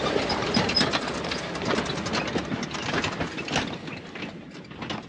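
Jeep Wrangler towing a small trailer driving slowly past over a dirt and snow track: engine running with tyres crunching and scattered clicks and knocks. It fades as the Jeep pulls away, growing faint near the end.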